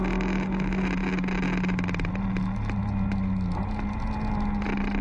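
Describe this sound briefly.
Car engine heard from inside the cabin while lapping a race circuit, climbing in pitch as it accelerates through the gears and dropping back at each upshift several times, over constant road and wind noise.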